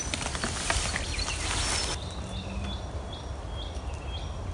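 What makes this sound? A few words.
grass rustling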